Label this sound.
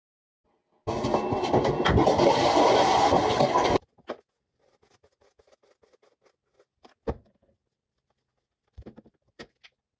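water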